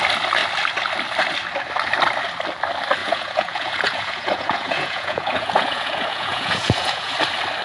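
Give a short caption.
Muddy water splashing and sloshing as a pair of bullocks wade through a flooded paddy field, dragging a wooden levelling board through the mud.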